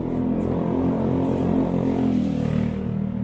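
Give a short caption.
A motor vehicle's engine passing close by on the wet street.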